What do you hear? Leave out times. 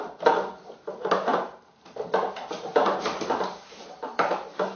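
Metal leg struts and frame of a folding camping cot knocking and clinking as they are worked out of their sockets to collapse the cot, a string of irregular clacks with a brief ring after each.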